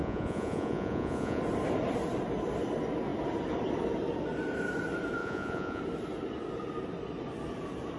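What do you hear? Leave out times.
R179 subway train rumbling into an underground station and slowing.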